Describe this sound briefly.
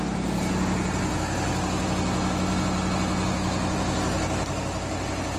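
A 1995 Wirtgen 2000DC cold milling machine running steadily, its diesel engine giving a low drone. The milling drum with its cutting picks is turning.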